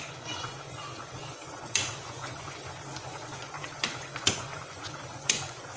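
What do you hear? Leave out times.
Pork sinigang broth bubbling in a metal pot on the stove.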